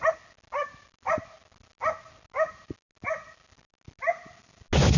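A dog barking repeatedly, faint, in a steady run of short barks about two a second, seven or so in all. Near the end a louder, steady low rumbling noise cuts in suddenly.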